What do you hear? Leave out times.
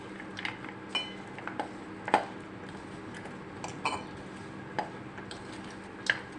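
Peanuts being mixed by hand with flour and spices in a stainless steel bowl: irregular clinks and taps of fingers and nuts against the steel, over a steady low hum.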